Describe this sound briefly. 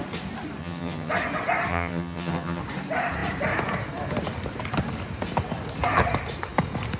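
Horse cantering on a sand arena: a steady run of dull hoofbeats.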